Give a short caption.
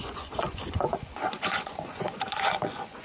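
Fillet knife cutting through a whitefish on a wooden cutting board.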